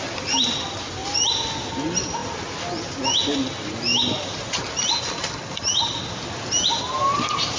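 A bird calling over and over: short high chirps, each rising and then held, repeated roughly once a second, with a few fainter, lower calls underneath.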